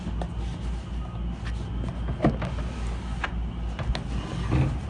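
Scattered sharp clicks and light knocks of hard plastic chair parts being handled and pressed into place at a gaming chair's backrest hinge covers, over a low steady hum.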